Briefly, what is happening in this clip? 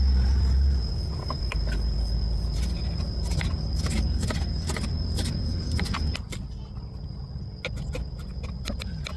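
Kitchen knife chopping spring onions on a wooden cutting board.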